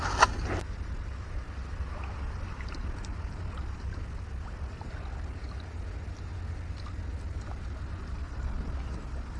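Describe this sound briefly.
Wind buffeting the microphone outdoors, a steady low rumble.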